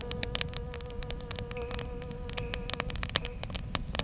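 Campfire of twigs and split branches crackling, with many irregular sharp pops and snaps, over a steady held tone.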